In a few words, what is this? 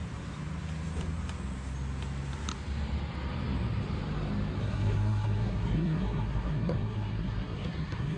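vehicle engine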